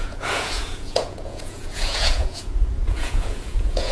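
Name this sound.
breathing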